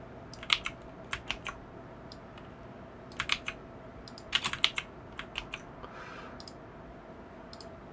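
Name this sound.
keyboard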